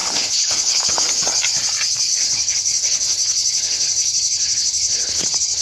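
A steady high-pitched chorus of insects, with the quick regular footfalls of a runner on a dirt path underneath.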